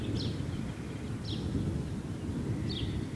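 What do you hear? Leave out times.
Distant thunder rumbling low and slowly fading.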